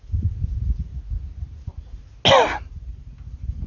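A person coughs once, sharply, about halfway through, over a low rumble on the microphone.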